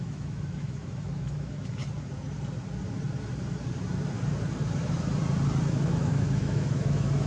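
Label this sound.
engine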